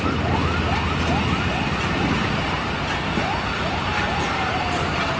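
Pakistan Railways passenger coaches rolling past on departure: a steady rumble from the wheels on the track, with repeated short rising metallic squeals from the running gear, about two a second at first and then more irregular, and one longer, slowly falling squeal near the end.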